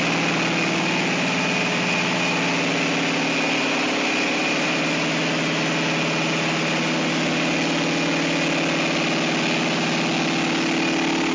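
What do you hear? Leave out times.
Detroit Diesel 12-149 two-stroke V12 diesel engine running steadily on a test stand, its note wavering slightly in pitch, with a thin steady high whine over it.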